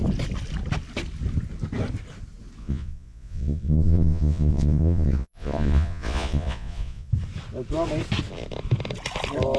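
Irregular low rumbling of wind on the microphone, with scattered knocks and clicks. Voices come in near the end.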